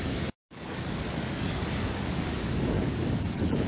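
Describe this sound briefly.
Rough storm surf breaking on a sand beach, with wind buffeting the microphone in a low rumble.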